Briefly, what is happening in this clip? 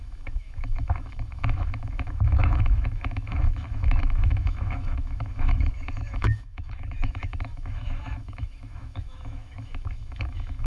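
Muffled rumbling and knocking through a head-mounted GoPro's housing as the wearer drops again and again to the dirt doing burpees, the loudness rising and falling with each rep.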